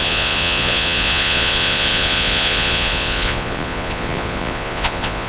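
Surgical power drill running a bit through a percutaneous guide to drill the pilot hole for a knotless 2.6 FiberTak suture anchor: a faint steady high whine and hiss that cuts off abruptly about three and a half seconds in, followed by a few faint clicks.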